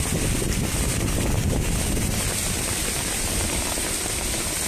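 Steady rain hiss, with low buffeting on the microphone that is heaviest in the first couple of seconds.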